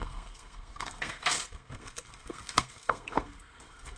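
Trading-card box being opened by hand: crinkling and scraping of the cardboard packaging, with a short swish about one and a half seconds in and a few light clicks and taps.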